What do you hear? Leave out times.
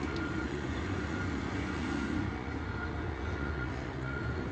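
Buses running at a bus station.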